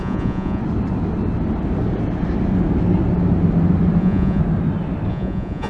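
City street traffic noise with a vehicle engine's low hum, swelling to a peak about three and a half to four and a half seconds in and then easing off.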